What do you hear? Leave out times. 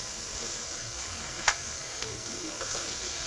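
Chicken pieces sizzling in oil and fried spice paste in a steel wok, with a steady hiss.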